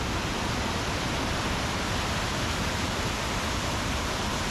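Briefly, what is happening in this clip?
Mountain stream rushing over boulders and rapids: a steady, dense rush of water.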